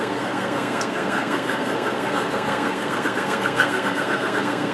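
Nozzle of a super glue bottle rubbing and scraping across a rubber shoe sole as glue is spread on it: a quick run of small scratchy ticks, over a steady low room hum.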